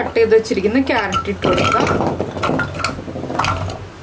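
Chunks of raw carrot tipped from a bowl into an empty Hawkins Contura Black hard-anodised pressure cooker, clattering and knocking against the pot for about two seconds from about halfway in.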